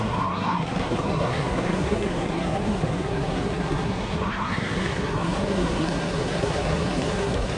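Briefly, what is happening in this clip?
Racing kart engine running hard over loud rushing noise.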